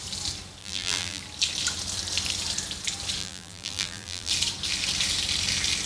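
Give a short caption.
Water from a garden hose splashing onto a wet concrete floor, swelling and dipping in loudness as the stream moves.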